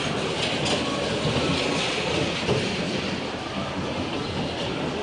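Electric bumper cars running across the arena floor, a steady rolling rumble with a sharp clack about two and a half seconds in.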